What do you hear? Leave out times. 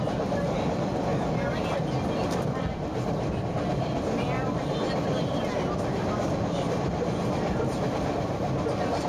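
MBTA Orange Line subway train running along the track, heard from inside the car: a steady rumble of wheels on rails.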